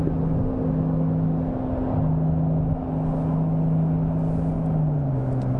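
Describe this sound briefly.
Car engines and road noise at motorway speed, heard from inside a car.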